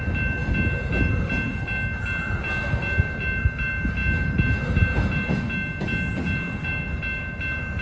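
Double-stack intermodal freight cars rolling past at speed: a continuous rumble of wheels on rail, with quick clacks over the rail joints. A steady high ringing that pulses about three times a second runs underneath.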